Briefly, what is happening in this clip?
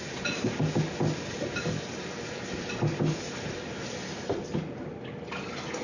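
Metal pots and kitchen utensils clattering.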